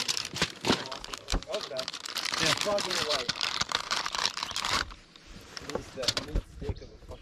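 Crinkling of a plastic soft-bait package (6th Sense Stroker Craws) handled in the hands, a dense crackle that cuts off suddenly about four and a half seconds in, with a few dull thumps.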